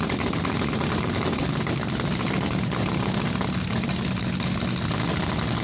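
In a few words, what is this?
car engine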